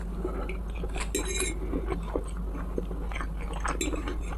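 Close-up sounds of a person chewing a mouthful of casserole, with a metal fork clicking and scraping against a plate several times. The sharpest clink comes about a second in.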